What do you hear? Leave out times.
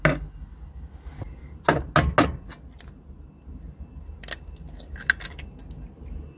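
Kitchen-knife cuts and scrapes on a chopping board as onion and red chillies are sliced and chopped, in irregular strokes.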